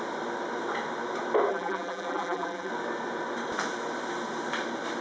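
A single sharp clack of a hard object about a second in, then a few lighter clicks later, over steady room noise.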